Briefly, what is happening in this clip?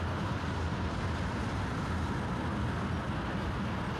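Norfolk Southern freight train of tank cars and covered hopper cars rolling past close by: steady noise of steel wheels running on the rails.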